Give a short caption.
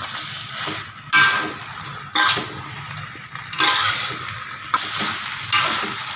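Flat rice noodles and prawns sizzling in a hot wok as they are stir-fried.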